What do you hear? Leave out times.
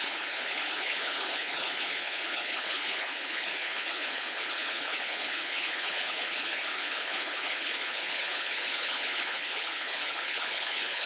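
Waterfall: a loud, steady rush of falling water that does not change.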